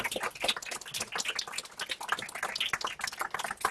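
A dense, irregular run of small clicks and rustles: paper being handled and people shuffling about at a lectern.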